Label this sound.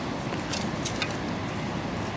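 ambient noise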